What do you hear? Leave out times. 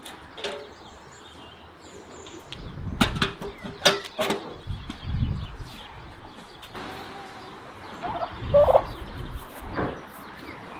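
Domestic turkeys calling, with scattered sharp knocks.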